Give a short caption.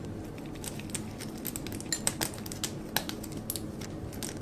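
Crisp chocolate flakes being scattered by hand.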